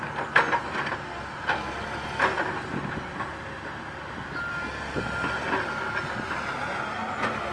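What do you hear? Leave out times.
Komatsu PC130 hydraulic excavator's diesel engine running under load as it digs.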